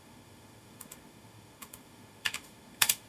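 A few scattered computer keyboard keystrokes: sharp single clicks spread about a second apart, the loudest near the end, over a faint low hum.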